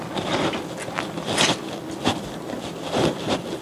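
Gloved hands rubbing lime, salt and vinegar over whole raw fish in a glass baking dish: irregular wet scraping and rustling strokes, a few louder than the rest.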